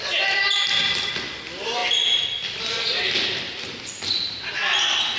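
Indoor futsal play: a ball being kicked and bouncing on a wooden gym floor, with players calling out in short shouts, all echoing in a large hall.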